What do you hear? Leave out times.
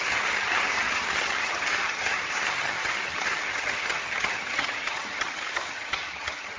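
Concert audience applauding, starting suddenly after silence, holding steady.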